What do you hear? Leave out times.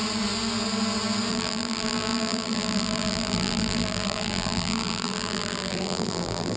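Hexacopter's six electric motors and propellers humming steadily as it descends to land.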